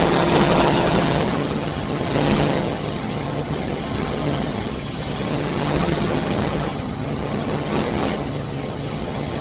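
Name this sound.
wind and sea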